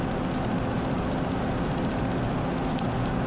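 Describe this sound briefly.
Steady background hum and hiss with no speech, holding at one level throughout, with a couple of faint ticks.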